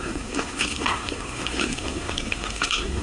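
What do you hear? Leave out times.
A person chewing and eating rice, fried egg and stir-fried greens by hand, close to the microphone: a steady run of irregular sharp mouth clicks.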